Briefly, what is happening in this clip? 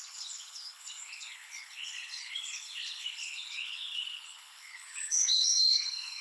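Birds chirping and singing, many quick high sliding notes that come and go in spells, loudest in a few short bursts.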